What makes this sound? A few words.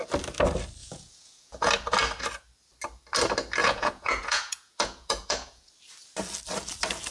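gumballs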